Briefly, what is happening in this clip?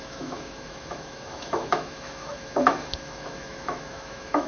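Wooden spoon tapping and scraping against a non-stick frying pan while stirring moong dal frying in masala: scattered, irregular light knocks over a faint steady hum.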